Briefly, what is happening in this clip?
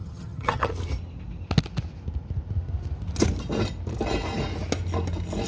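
Irregular metallic clinks and knocks of tools and hardware being handled against the steel frame of a lawn aerator, a few with a short ring, over a faint low steady hum.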